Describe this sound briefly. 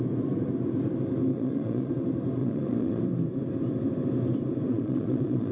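Steady cabin noise inside a Boeing 767-200 airliner on its approach to landing: an even, low rumble of engines and airflow heard from a window seat over the wing.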